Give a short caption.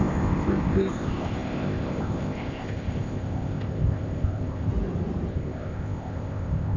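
A loud generator running with a steady low drone.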